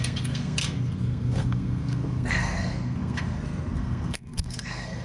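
Metal clicks and rattles as the e-bike's rear frame is pried apart by hand and the wheel axle is worked into the dropouts. Two sharp metallic knocks come just before four and a half seconds in, as the axle drops into place. A steady low hum runs underneath.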